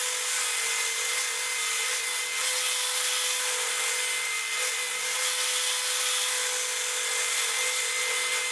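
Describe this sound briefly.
Orbital sander running with a steady whine and hiss, sanding rust off the steel head of a hewing axe.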